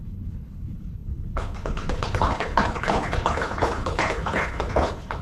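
A small audience clapping, breaking out suddenly about a second in, with individual hand claps distinct and growing louder toward the end.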